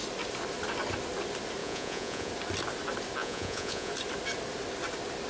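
Cotton swab scrubbing flux residue off freshly soldered wafer-switch connections on a circuit board: faint, irregular scratching with small clicks.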